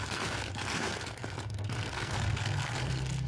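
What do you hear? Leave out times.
Clear plastic packaging bag crinkling and crackling as it is handled and opened by hand to pull out a folded shirt.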